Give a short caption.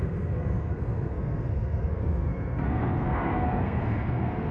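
Jet engines of a departing Airbus A320 climbing out overhead: a steady rumble that builds slowly.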